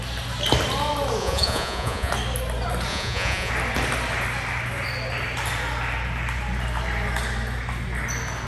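Table tennis balls clicking off paddles and bouncing on tables at irregular intervals, each hit a sharp click with a short high ping, over a background of voices.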